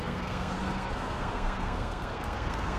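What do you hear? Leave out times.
Road traffic with cars passing steadily.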